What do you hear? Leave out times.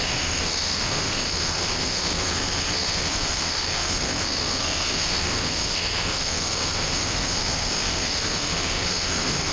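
Steady chorus of insects, a rapid high pulsing with a thin high drone above it, over a constant hiss.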